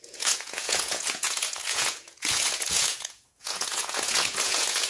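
Small plastic bags of diamond painting drills crinkling as a hand shuffles through a thick stack of them. The crinkling is irregular and stops briefly twice, about two and a half and three and a half seconds in.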